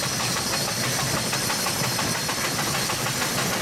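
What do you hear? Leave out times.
Steam donkey engine running while it hauls logs on its cable.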